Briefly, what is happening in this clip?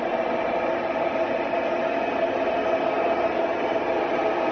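O gauge three-rail model freight train running: a steady rolling noise of the cars' wheels on the track.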